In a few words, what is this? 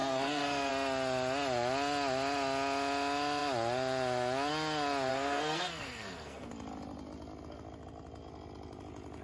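chainsaw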